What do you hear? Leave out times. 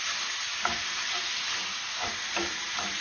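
Ground beef sizzling steadily in a cast-iron skillet while a wooden spoon stirs it, with a few knocks of the spoon against the pan.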